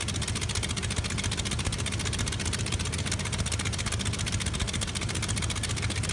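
Yakovlev Yak-52's freshly installed nine-cylinder radial engine idling with its propeller turning, a steady, even beat of exhaust pulses.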